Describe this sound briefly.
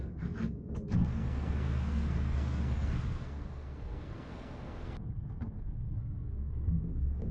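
Yamaha F150 outboard motor running as the boat moves through the water, a steady low hum.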